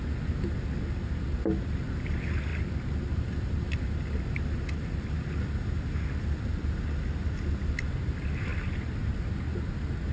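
Gentle river water lapping around a camera held at the water's surface, over a low steady rumble, with one sharp click about one and a half seconds in and a few faint ticks after.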